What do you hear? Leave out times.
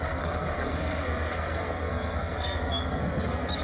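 Caterpillar 325 LN long-reach excavator's diesel engine running with a steady low drone as the machine works its boom.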